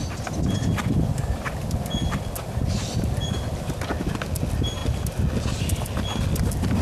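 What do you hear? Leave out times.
Horse cantering under a rider on a sand arena: a steady run of soft, muffled hoofbeats in a rolling canter rhythm.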